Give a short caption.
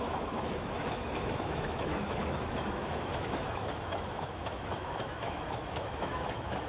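Narrow-gauge steam train approaching and passing.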